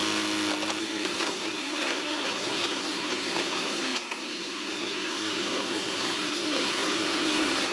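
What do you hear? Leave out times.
Caterpillar 318B hydraulic excavator's diesel engine running steadily under working load, its pitch wavering as the hydraulics swing the boom and bucket to load a dump truck.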